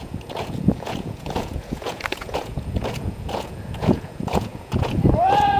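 Hard-soled boots of a squad marching in step on concrete, striking together about twice a second. Near the end a single long drawn-out shouted call rises and holds.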